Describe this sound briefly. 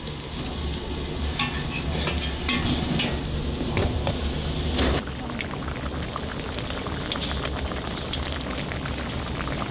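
Food cooking on a hot kitchen stove.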